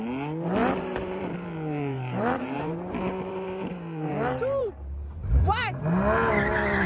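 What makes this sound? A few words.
car engine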